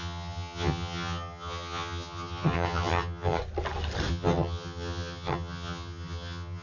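Concrete blocks being handled and set down on a mortar-topped masonry wall: a series of sharp knocks and scrapes, loudest about four seconds in, over a low rumble.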